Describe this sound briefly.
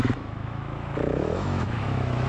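Husqvarna 701 Enduro's single-cylinder engine running and revving as the bike is ridden off along a dirt track, the engine note shifting up and down, with abrupt changes in sound at several edit cuts.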